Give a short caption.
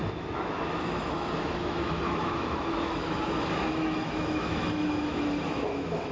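Prague metro 81-71M train braking into the station.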